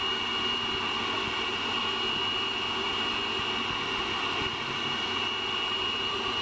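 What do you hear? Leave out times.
Oster countertop blender puréeing a watery marinade of onion, tomato and garlic.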